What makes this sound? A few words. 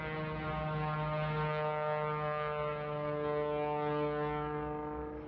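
propeller aircraft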